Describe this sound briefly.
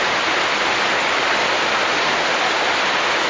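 Creek water rushing and churning over rocks in a shallow rapid: a steady, even rush that holds the same level throughout.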